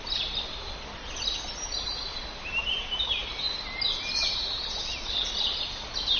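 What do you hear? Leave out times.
Birds chirping and calling in several spells of short, high calls.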